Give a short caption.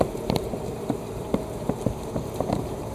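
G-scale model train running on an outdoor track: irregular sharp clicks of wheels over rail joints above a steady low hum.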